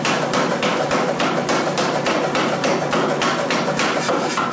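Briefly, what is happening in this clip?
A restored 1929 Nazel 2B pneumatic power hammer pounding a hot Damascus steel billet in rapid, evenly spaced blows.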